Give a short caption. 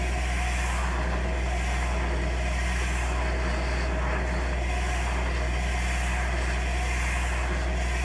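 Compact soil-vacuum excavation machine running steadily, a constant low engine and pump drone. Over it is the hiss of a compressed-air lance blasting the soil loose around a tree's roots.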